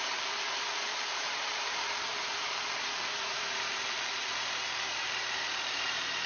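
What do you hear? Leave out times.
Chicago Electric electric jigsaw cutting through a black plastic trolling-motor mount bracket.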